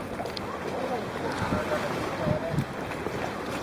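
Wind noise on the microphone and lapping water around a canoe, with faint voices from people in nearby canoes and a few low buffets.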